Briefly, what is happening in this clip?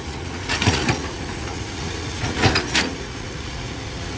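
Caterpillar tracked excavator's diesel engine running steadily as it digs dry soil, with several sharp metal clanks from the bucket and arm.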